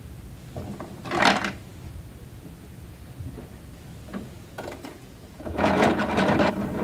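Plastic Bruder toy garbage truck being worked by hand, its parts rattling and clicking. There is a short burst about one and a half seconds in, a few separate clicks later, and a longer stretch of rattling from near six seconds.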